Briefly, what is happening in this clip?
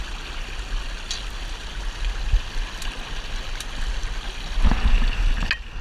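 Shallow creek running and trickling over stones in a steady, even wash.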